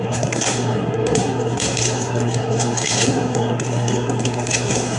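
Chef's knife cutting into a whole peeled onion held in the hand: a string of short, soft, crisp slicing sounds, several a second at times, over a steady low hum.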